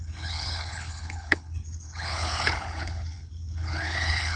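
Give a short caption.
Small electric motor of a Bezgar 1:18 scale RC truck whining up and down in repeated bursts as it speeds up and slows, with the tyres rolling on concrete.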